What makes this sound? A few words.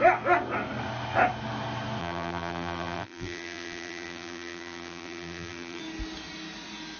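vacuum cleaner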